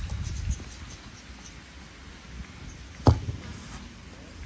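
A football struck once, a single sharp thump about three seconds in.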